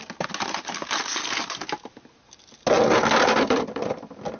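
Die-cast toy monster trucks being handled and set down on a ridged plastic dirt-track playset: scraping and clattering with many small clicks, loudest for about a second and a half past the middle.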